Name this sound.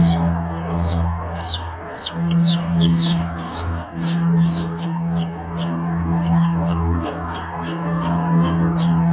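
chicks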